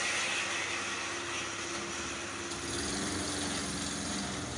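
Homemade mini truck's motorcycle engine idling steadily, its tone shifting slightly about three seconds in.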